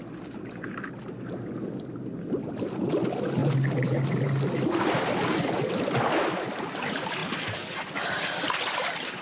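Water splashing and bubbling as scuba divers in drysuits come up through a hole cut in the ice. It grows louder about two and a half seconds in and eases off near the end.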